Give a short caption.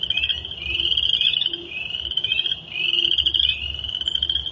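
A chorus of frogs calling from flooded woodland.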